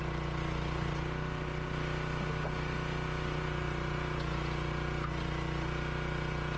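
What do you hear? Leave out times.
Small gas engine of a Crimson 27-ton log splitter running steadily at constant speed while the splitter is worked, its pitch shifting slightly a few times.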